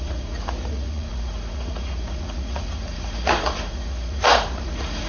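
Steady low hum with two sharp clicks about a second apart near the end, the second much louder.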